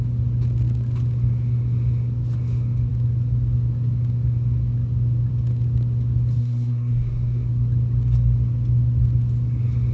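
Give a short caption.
A steady low hum, like a motor or appliance running, with a few faint light ticks over it.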